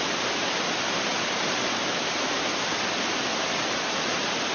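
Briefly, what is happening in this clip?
Heavy rain falling steadily: an even, unbroken hiss of a downpour, with no thunderclaps.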